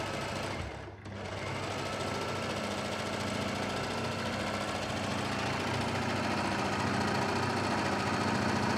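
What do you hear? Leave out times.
Brother overlocker (serger) stitching a fine rolled-hem edge on a test strip of fabric.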